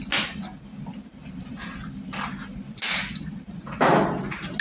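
Snow crab leg shells cracking as they are snapped apart by hand: several sharp cracks, the loudest about three seconds in.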